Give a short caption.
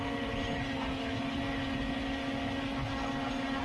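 Multirotor drone's motors and propellers humming steadily at a constant pitch while it hovers and drifts, with wind rumbling on the microphone underneath.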